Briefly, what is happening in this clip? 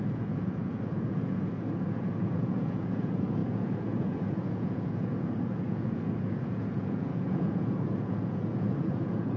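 Steady rumble of road and engine noise inside a moving car's cabin, even throughout.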